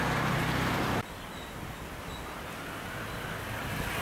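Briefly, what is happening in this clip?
City road traffic.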